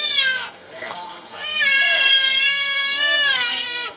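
A small child crying close to the microphone in two long, high wails, the first trailing off under a second in and the second running from about one and a half seconds in, each sagging in pitch as it ends.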